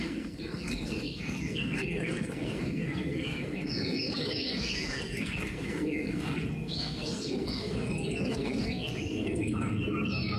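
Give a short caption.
Several small woodland birds chirping and singing in overlapping short phrases, over a steady low rumble.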